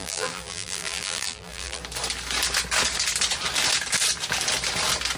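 Plastic rustling and crinkling as a diamond painting canvas and its film cover are pushed and smoothed into a clear plastic storage sleeve. The crackles come in irregular bursts and grow busier in the second half.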